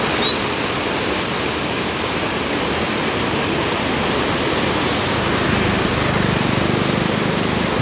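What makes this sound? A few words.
river water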